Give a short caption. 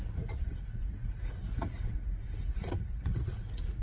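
Knocks, clicks and rustling of a person climbing over the seats and gear inside a minivan.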